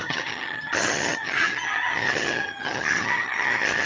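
A rooster crowing: one long, drawn-out call that starts about a second in and lasts about three seconds.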